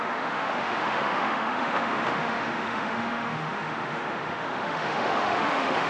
Peel / Sainte-Catherine, Montréal, QC, Canada - Peel Street
Recording at the corner of Peel St and Saint-Catherine St. At one of the larger crossroads, we hear some morning commuters and workers travelling through. The sounds of winter tires rolling on the cold concrete streets, the sounds of a truck reversing into an alley, and with the lack of pedestrians there is little organic life present at this junction.
17 December, 09:15